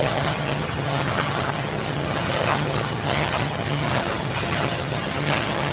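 A plastic-gloved hand tossing dressed salad greens and cucumber in a plastic bowl: soft, repeated rustling and wet squishing strokes every half second or so, over a steady hiss and low hum.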